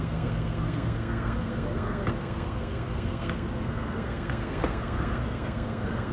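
Waterfront ambience: a low, steady machine hum, part of which drops away about a second in, with many faint bird chirps and a few light clicks.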